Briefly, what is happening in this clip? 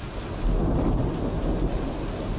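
Heavy rain falling steadily with rolling thunder rumbling again and again.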